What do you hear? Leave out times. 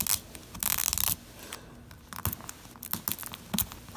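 Sealed plastic shell of an LOL Surprise toy ball being peeled and torn open by hand.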